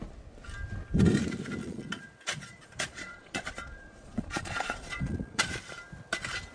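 Metal shovel blade striking and scraping dry, stony soil in repeated, irregular strokes, several with a faint metallic ring, and one heavier thud about a second in.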